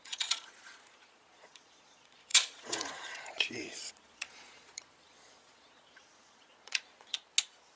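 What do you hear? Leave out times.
Ratchet wrench clicking in short runs as small engine bolts are worked loose.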